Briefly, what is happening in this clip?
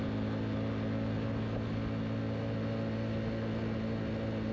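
Motorcycle engine running at a steady cruising speed, with wind and road noise rushing past.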